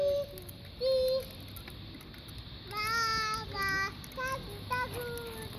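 A young child singing without clear words in short, high, wavering phrases, with pauses between them.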